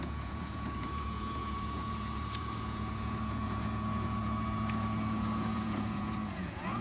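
Electric motor and propeller of a Hangar 9 Carbon Cub RC plane running at low throttle on the ground, a steady whine. Near the end the pitch dips and wavers as the throttle changes, then settles lower.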